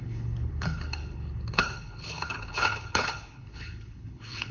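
Stainless-steel insulated bottle and its lid clinking together as the lid is fitted and screwed onto the steel mouth: several light metal clinks, some with a brief ring, then quieter turning sounds.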